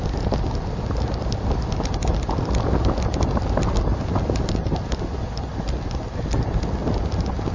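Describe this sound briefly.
Wind rushing over the microphone of a bicycle rider on the move, with frequent light clicks and rattles from the bike as it rolls along the road.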